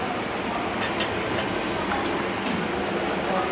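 Steady background of indistinct voices from several people over a low, even rumble, with no one speaking close by.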